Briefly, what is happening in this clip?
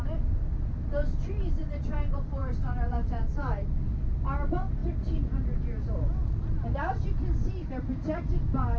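Steady low rumble of a moving tour coach's engine and road noise, heard from inside the passenger cabin.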